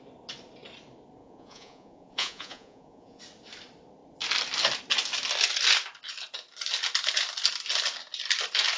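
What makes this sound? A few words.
plastic bag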